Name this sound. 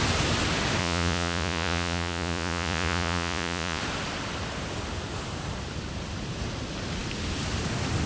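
water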